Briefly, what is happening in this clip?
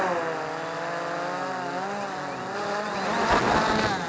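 Quanum Nova quadcopter's four electric motors and propellers whining, heard from a camera on the aircraft, the pitch of the whine shifting with throttle.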